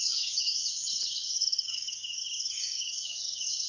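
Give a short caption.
A steady, high-pitched chorus of insects, dense and continuous, with faint scattered bird calls beneath it.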